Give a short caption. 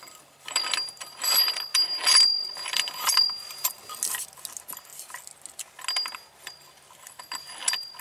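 Metal clinking and rattling of a brake caliper piston wind-back tool's screw and adapter plates being fitted and worked against the caliper, in irregular bursts of sharp clinks with a ringing metallic note.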